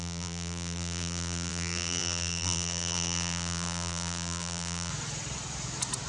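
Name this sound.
engine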